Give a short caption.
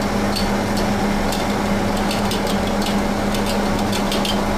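Kitchen tongs and a spatula clattering against a metal baking tray as ribs are turned over.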